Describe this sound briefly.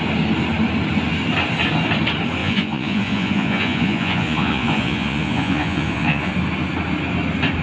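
Heavy diesel crawler excavators running hard with hydraulic strain as a JCB 215 stuck in deep mud works its boom and bucket to free itself.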